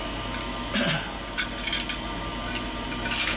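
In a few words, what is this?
circuit boards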